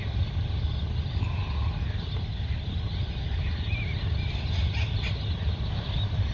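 Low rumble of wind on the microphone, with faint high calls of a distant shorebird flock now and then, one wavering call about three and a half seconds in.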